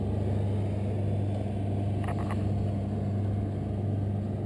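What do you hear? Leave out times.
A steady low mechanical hum, like an engine running at constant speed.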